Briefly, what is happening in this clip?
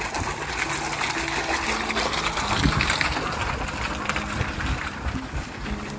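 Steady outdoor rushing noise.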